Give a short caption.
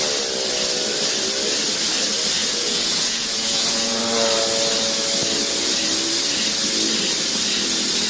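Electric angle grinder with a flap disc grinding the face of a steel machete blade: a steady hiss of abrasive on metal, with the motor's whine wavering as the load changes.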